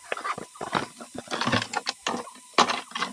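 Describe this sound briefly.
Leaves and twigs rustling and crackling as hands push through the undergrowth.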